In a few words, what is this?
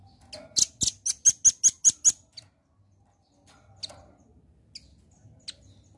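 nuthatch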